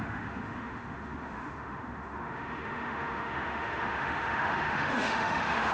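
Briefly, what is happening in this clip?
Road traffic.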